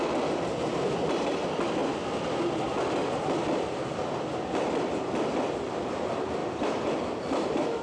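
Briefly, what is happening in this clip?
JR Kyushu electric multiple-unit train running into the station.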